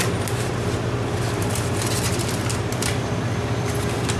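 Knife cutting into crisp fruit held in the hand: a few sharp clicks of the blade near the start, then fainter ones, over a steady low hum.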